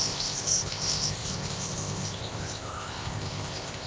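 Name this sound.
bird flock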